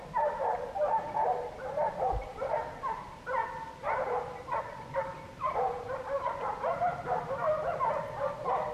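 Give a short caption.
A pack of boar-hunting hounds baying, many voices overlapping in a continuous chorus.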